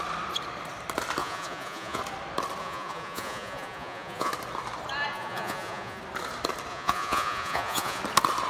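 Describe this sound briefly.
Pickleball paddles striking a hard plastic pickleball in rallies.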